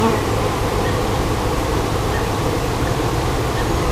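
Honey bees buzzing in a steady, even hum around an opened hive.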